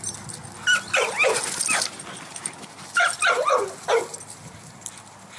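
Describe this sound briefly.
Two German shorthaired pointers yipping and barking in play: short clusters of high yelps.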